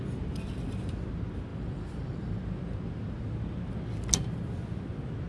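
Steady low background rumble of an outdoor open space, with one sharp click about four seconds in.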